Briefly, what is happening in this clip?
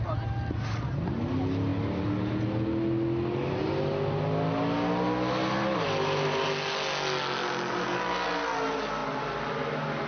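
A drag racing car's engine accelerating down the strip.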